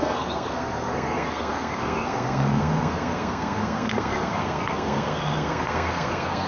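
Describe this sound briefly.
Dawn chorus of small birds chirping and twittering throughout, over a steady hiss.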